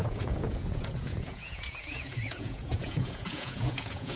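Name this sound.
boat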